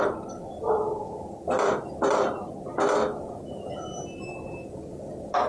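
Wooden spatula scraping and knocking against a non-stick frying pan while stirring pieces of tamarind frying in a little oil: about six short strokes at uneven intervals, with a longer gap before the last one near the end.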